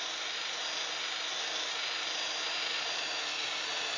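Electric drill spinning a spring-tensioned stone cylinder hone inside a wet cast-iron cylinder bore of a Jeep 4.0 engine block: a steady grinding rasp of the stones on the wall with a faint high whine from the drill. The stones are cutting crosshatch into the bore so the new piston rings will seat.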